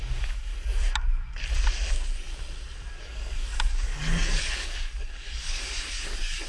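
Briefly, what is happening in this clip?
Snowboard carving and sliding through fresh snow.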